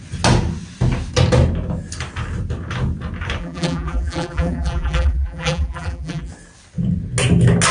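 Hand screwdriver turning the single mounting screw that holds the new motor plate into the bathroom exhaust fan's metal housing: a run of clicks, knocks and scraping, with sharper clicks about half a second and one and a half seconds in and a louder stretch near the end.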